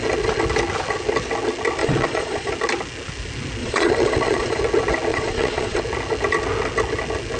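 Small motor driving the blades of a toy model ceiling fan, running steadily with a light ticking rattle. Sharp clicks come at the start, about two and a half seconds in and, loudest, about three and a half seconds in.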